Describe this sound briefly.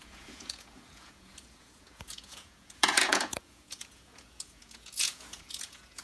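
Foil Pokémon card booster pack being cut with scissors and pulled open by hand: soft crinkles and snips.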